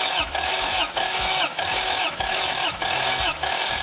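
Lexus IS300 straight-six cranked over on its starter motor with the spark plugs out, for a compression test of cylinder two. It makes an even, whining cycle about every 0.6 s, the whine falling in pitch each time. The gauge builds to about 13.4 bar against the 13-bar spec, so this suspect cylinder's compression is judged good.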